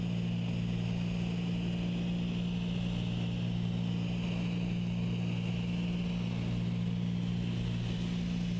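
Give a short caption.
Cessna 310's twin piston engines and propellers droning steadily in flight, heard from inside the cabin, with a constant deep hum and a steady airflow hiss over it.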